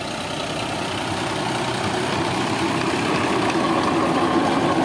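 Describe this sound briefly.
Sonalika DI 745 tractor's diesel engine running under load while it drives a rotavator tilling grassy soil.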